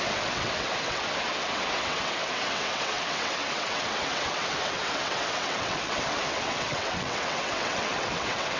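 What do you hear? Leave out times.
Ocean surf breaking and washing up a sandy beach: a steady, unbroken rush of water.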